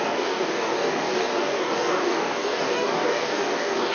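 Steady rushing noise of the commercial gas burner under a large aluminium cooking pot. Near the end comes a single ringing metal clink.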